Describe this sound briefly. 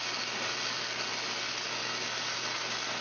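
Wire-feed welder arc on the steel reservoir end cap. A quieter steady hum with a couple of faint clicks.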